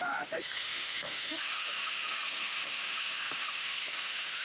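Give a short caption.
Battered chicken-intestine skewers deep-frying in hot oil in an aluminium kadai.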